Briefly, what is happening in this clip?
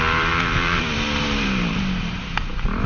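Dirt bike engine revving up and down repeatedly as it rides.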